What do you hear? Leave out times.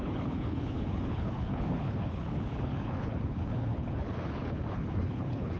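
Single-cylinder dual-sport motorcycle engine running under varying throttle, heard from onboard the bike as it rides over a rocky trail, with a few sharp knocks from stones.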